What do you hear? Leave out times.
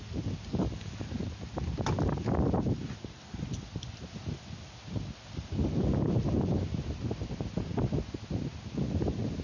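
Gusty wind buffeting the microphone in loud, uneven surges.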